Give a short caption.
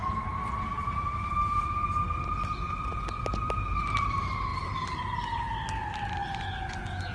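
Siren wailing, its pitch gliding slowly up and down.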